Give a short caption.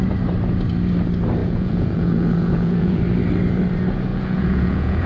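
Wind buffeting the microphone over a Yamaha R15 V3's single-cylinder engine running on the move.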